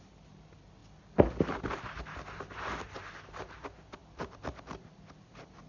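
A sharp knock about a second in, then irregular light scratches, taps and rustles of a hand rubbing and tapping on a carpet.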